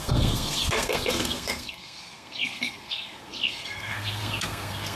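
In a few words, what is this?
rooster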